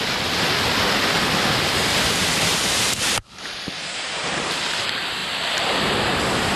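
Waterfall rushing over basalt columns into a rocky stream, a steady loud roar of falling water that cuts out for a moment about three seconds in, then resumes.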